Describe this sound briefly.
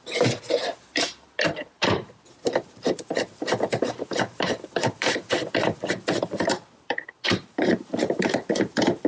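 Hand screwdriver driving the corner screws back into a plastic generator inlet box, a rapid clicking and scraping that comes in several runs with short pauses between screws.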